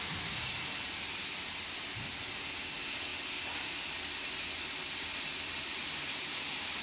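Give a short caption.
SOSN DZ-3300 computer beam saw running.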